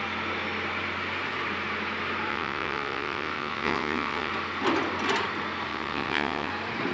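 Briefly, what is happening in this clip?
Kobelco crawler excavator's diesel engine running steadily as it digs out a riverbed, with scattered knocks and clanks from the work.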